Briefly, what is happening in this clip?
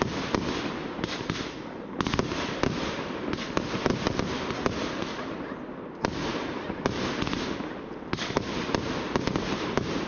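Professional aerial fireworks display.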